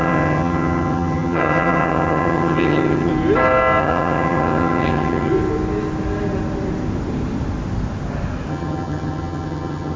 Sedanstraße, Regensburg, Deutschland - Mitternacht in Regensburg
Mitternachtsgeläut der St. Cäcilia Kirche im Ostenviertel in Regensburg.
Oberpfalz, Bayern, Deutschland, 28 December